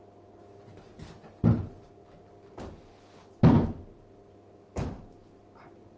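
A person climbing from a wooden chair onto a door frame and up through a loft hatch: four thumps and knocks, the loudest a little past three seconds in.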